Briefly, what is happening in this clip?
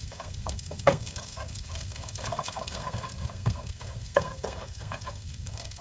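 Wooden spatula stirring and scraping toasting baguette cubes around a ceramic nonstick skillet: a busy clatter of dry bread pieces tapping and sliding on the pan over a light sizzle.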